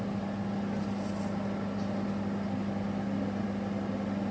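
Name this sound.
hum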